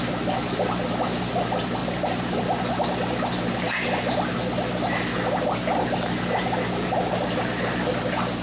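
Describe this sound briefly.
A cat lapping wine, a continuous run of quick, small wet tongue flicks over a steady low hum.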